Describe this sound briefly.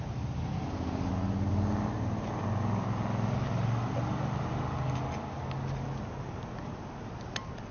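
A pickup truck driving past close by.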